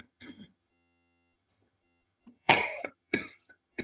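A person coughing over a video-call microphone: two short coughs about half a second apart, roughly two-thirds of the way in, after a couple of faint short throat sounds near the start.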